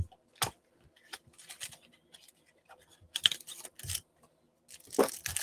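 Plastic trading-card pack wrapper being torn open and crinkled, with scattered light clicks and taps of handling. The crackling thickens near the end.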